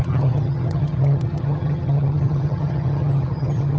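Narrowboat's diesel engine running steadily at cruising speed, a constant low drone. A few faint high clicks come in the first second and a half.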